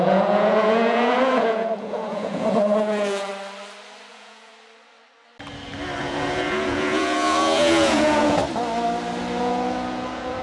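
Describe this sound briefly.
DTM touring-car racing engines at full throttle on a hill climb, three cars passing in turn.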